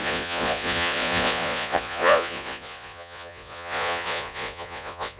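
Packing material crinkling and rustling as wrapped items are taken out of a box, busiest in the first couple of seconds and then thinning to a few light clicks and rustles. A brief murmur of a voice comes about two seconds in.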